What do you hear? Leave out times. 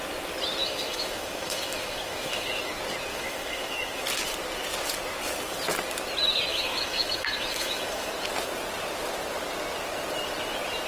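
Pine-forest ambience with small birds chirping and trilling on and off, and a few sharp clicks or snaps.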